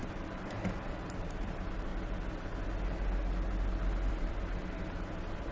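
Steady low electrical mains hum over room noise, with a few faint clicks about half a second in.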